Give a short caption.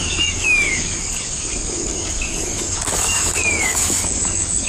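Steady high-pitched insect chorus.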